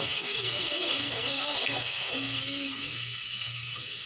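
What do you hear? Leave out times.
A little water sizzling and hissing in a hot pot as cooked penne is dropped in, with a few faint knocks.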